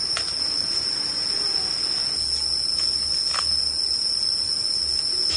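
Insects droning steadily on one high pitch, with a few faint clicks.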